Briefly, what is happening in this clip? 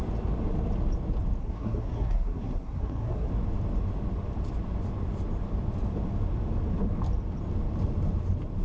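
A car driving along a winding road: a steady low rumble of engine, tyres and air.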